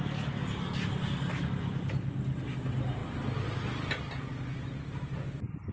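A steady low engine hum with a few faint clicks. About five and a half seconds in it gives way to irregular muffled low thumps.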